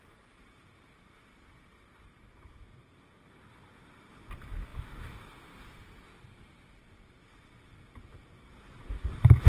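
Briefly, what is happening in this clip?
Whitewater rapids rushing in a steady hiss.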